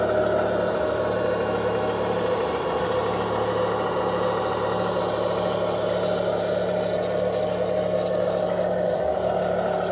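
Diesel truck engine idling steadily, played as a simulated engine sound by the 1/14 RC Scania R730's onboard sound module and speaker.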